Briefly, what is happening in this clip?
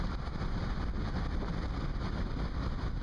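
Steady road and wind noise inside a car's cabin while driving on a highway.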